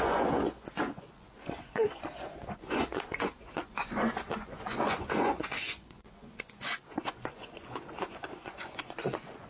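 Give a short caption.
Close-up eating sounds: noodles and broth slurped from chopsticks and a spoon, with many short chewing and lip-smacking clicks between the slurps.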